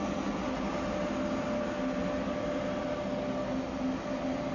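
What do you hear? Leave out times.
Electric train running past: rumbling rail noise with a constant tone over it, fading slowly and steadily as the train draws away.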